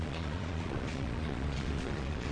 Calgary +15 Canterra bridge
sound of the bridge on the +15 walkway
Alberta, Canada